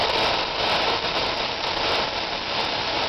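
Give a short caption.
Home-built jet engine made from a converted turbocharger, running steadily on a go-kart held in place for a static test: a loud, even rush of noise that holds its level throughout.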